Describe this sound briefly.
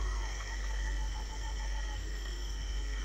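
Tropical rainforest ambience: insects keep up several steady shrill drones.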